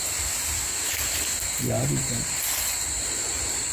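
Insects droning steadily in two high, unbroken tones. Two short sharp sounds come about a second in and near three seconds, and a brief low voice-like sound about two seconds in.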